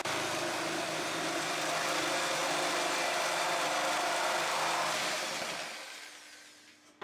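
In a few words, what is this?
jigsaw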